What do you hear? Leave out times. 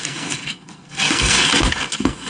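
A Cuthbertson Original Christmas Tree ceramic covered dish being handled and turned over.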